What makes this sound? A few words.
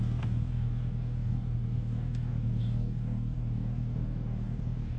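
traffic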